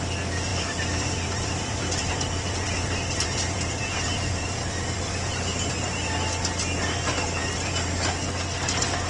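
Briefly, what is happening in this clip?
Steady rumble and rattle of a tractor-drawn air drill working through dry soil, its openers dragging and its frame clattering, with a low drone running underneath.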